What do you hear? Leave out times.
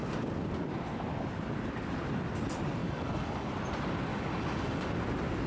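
Long Norfolk Southern freight train rolling slowly past, its cars' wheels rumbling steadily on the rails.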